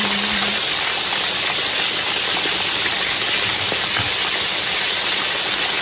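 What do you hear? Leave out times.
Cornmeal-breaded fish fillets deep-frying in hot oil in a cast iron skillet: a steady, even sizzle of bubbling grease.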